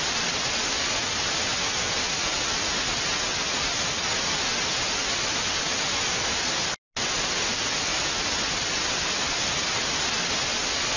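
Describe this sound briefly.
TV static.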